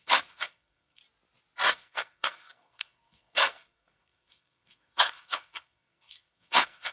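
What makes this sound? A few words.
shovel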